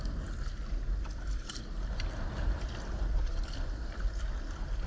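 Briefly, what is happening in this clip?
Sea kayak paddling: paddle blades dipping and splashing and water washing along the hull, with wind buffeting the microphone in a low rumble.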